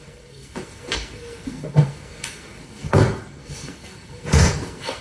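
Kitchen clatter of cupboards and dishes being handled: a few separate sharp knocks, the loudest about three and four and a half seconds in.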